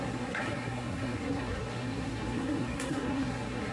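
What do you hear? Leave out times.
Steady low workshop hum.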